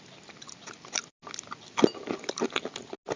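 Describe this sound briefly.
Close-miked crunching and chewing of chalk pieces eaten with sour cream, the sharp crunches coming in bursts with short pauses between mouthfuls.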